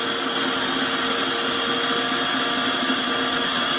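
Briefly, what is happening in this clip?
Small electric food processor running steadily at full speed with a constant high motor whine. It is blending garlic, salt and egg white while oil is drizzled in through the feed tube to build the emulsion.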